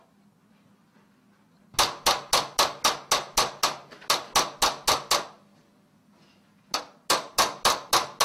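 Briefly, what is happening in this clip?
Hand hammer rapidly striking a cold chisel that cuts sheet metal along a traced outline.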